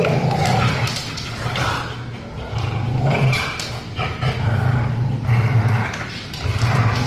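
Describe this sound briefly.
Pit bulls and a Belgian Malinois play-growling while tugging on a Kong toy together.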